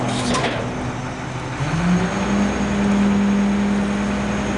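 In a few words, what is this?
garbage truck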